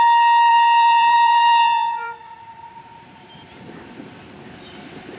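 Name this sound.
freight train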